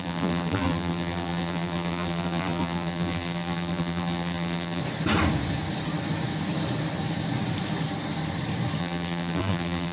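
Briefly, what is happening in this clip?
Diced potatoes frying in a pan of hot oil: a steady bubbling sizzle. A few sharp knocks cut in.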